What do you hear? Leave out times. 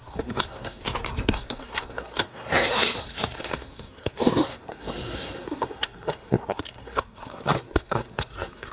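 Close-miked eating sounds: biting into and chewing a large piece of crusted meat on the bone, with irregular crackles and crunches and wet mouth sounds.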